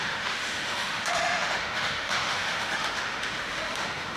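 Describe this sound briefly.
Ice hockey play: skate blades hissing and scraping on the ice.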